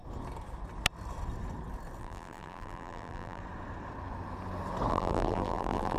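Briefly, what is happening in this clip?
Riding noise from a bicycle picked up by a GoPro action camera.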